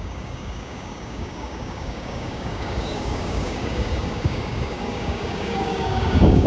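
JR West 207 series electric commuter train rolling in along the platform. Its running noise grows louder as the cars pass close by, with a brief louder rumble about six seconds in.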